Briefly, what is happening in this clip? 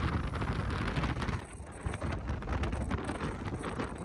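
Speedboat running fast over open water: heavy wind buffeting the microphone over the hum of its 50 hp outboard motor.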